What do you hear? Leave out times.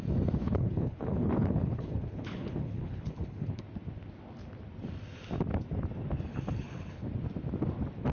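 Strong wind buffeting the microphone in loud, uneven gusts on the open deck of a ship in a storm.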